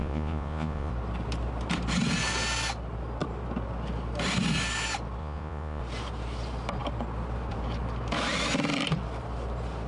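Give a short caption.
Cordless drill-driver backing screws out of wooden deck boards in short runs.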